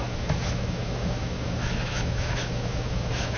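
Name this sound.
computer mouse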